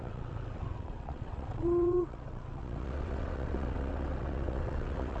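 Motor scooter engine running steadily while riding, heard as a continuous low rumble. About two seconds in comes one short, steady, pitched beep.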